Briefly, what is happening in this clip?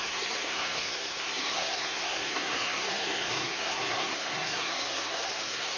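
Several 1/8-scale nitro RC truggies racing. Their small two-stroke glow engines whine and keep rising and falling in pitch as they accelerate and lift off, over a steady hiss.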